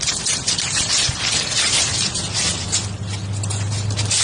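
Irregular rustling and crackling of plant leaves and dry mulch disturbed by a baby alpaca nosing into a plant. A low steady hum joins about three seconds in.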